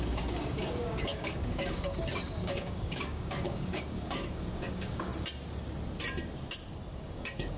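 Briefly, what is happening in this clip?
Steel ladle repeatedly clanging and scraping against a wok while stir-frying fried rice, in quick irregular strikes over a steady low rumble.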